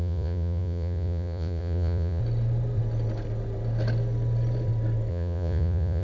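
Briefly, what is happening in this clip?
Benedini sound unit in a 1/6-scale RC King Tiger tank playing its tank-engine sound through the model's speaker as the tank drives.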